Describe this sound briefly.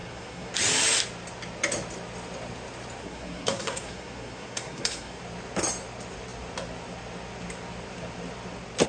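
Cordless DeWalt drill-driver running in two short bursts, backing screws out of a variable frequency drive's sheet-metal chassis. Many short clinks and taps of screws and metal parts being handled follow.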